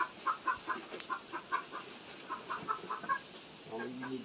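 Chickens clucking faintly in a quick run of short notes, about four a second, followed near the end by a short, low pitched sound.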